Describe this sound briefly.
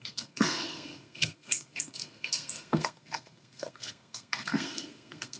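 Small screwdriver and fingers working on the plastic laser distance sensor module of a Roborock S50 robot vacuum, undoing the tiny screws that hold its motor: a run of irregular small clicks and ticks, with a couple of longer scrapes.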